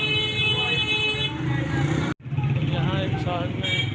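A vehicle horn sounds one steady high note for about a second and a half as a van passes close, over a low engine rumble from the street traffic. The sound cuts out briefly just past halfway, then voices follow.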